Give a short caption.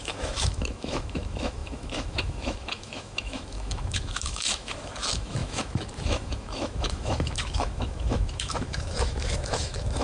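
Close-miked eating: bites into crisp fresh lettuce and steady chewing.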